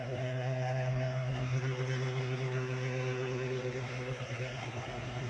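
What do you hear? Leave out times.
A small engine running steadily at a constant speed.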